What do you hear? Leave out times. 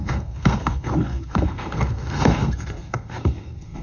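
Scissors slitting the packing tape on a cardboard shipping box: scattered snips, scrapes and sharp clicks.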